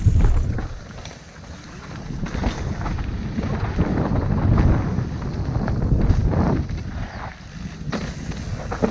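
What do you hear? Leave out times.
Mountain bike descending a dirt singletrack, heard from the rider's helmet camera: tyres rolling over dirt, rocks and roots, with the bike rattling and knocking over the bumps.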